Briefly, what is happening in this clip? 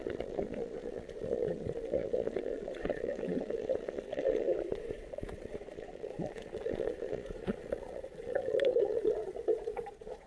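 Muffled underwater gurgling and bubbling of water moving around a submerged action camera while snorkeling.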